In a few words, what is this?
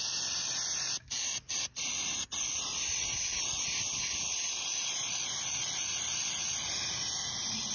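aerosol spray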